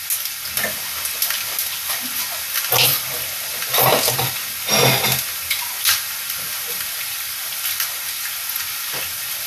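Meat sizzling faintly in a frying pan. A few short knocks and a sharp clink of a plate being handled come about a second apart, between about three and six seconds in.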